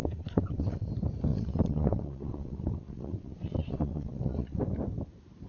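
Wind buffeting a phone microphone: a loud, irregular low rumble with uneven gusty surges, easing off near the end.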